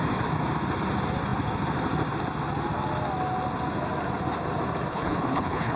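Small engine of a vintage platform truck running steadily as it drives slowly past, with a rapid even low chugging.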